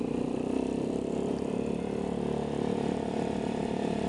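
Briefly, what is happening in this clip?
ATV engines at low speed with a rapid, even firing beat.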